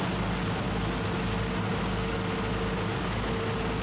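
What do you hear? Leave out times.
Sportfishing boat's engine running steadily under way, a low drone with a steady hum above it, over the rush of the wake and wind.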